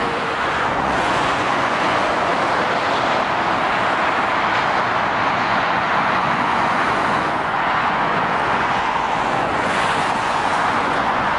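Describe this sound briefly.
Steady road traffic: cars and heavy lorries passing, with no single vehicle standing out.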